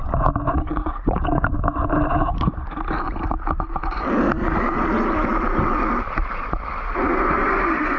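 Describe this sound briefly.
Muffled underwater gurgling with many sharp little clicks of water and bubbles around a submerged action camera.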